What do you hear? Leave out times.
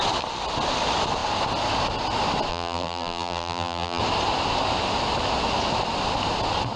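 Steady rush of water from a stream or waterfall in a gorge.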